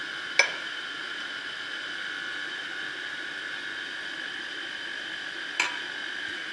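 A metal spoon clinks sharply against glass twice, about five seconds apart, over a steady background hum.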